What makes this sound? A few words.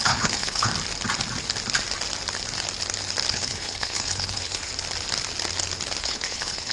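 ambience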